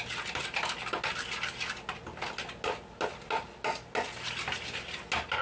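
Metal fork stirring ketchup sauce in a plastic mixing bowl: irregular soft scrapes and sharp clicks as the fork knocks the bowl's sides, louder taps in the second half, over a faint steady low hum.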